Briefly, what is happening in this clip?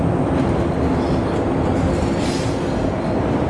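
JR West 113 series electric train rolling past slowly as it pulls into a station: a steady rumble of wheels and running gear with a low hum underneath.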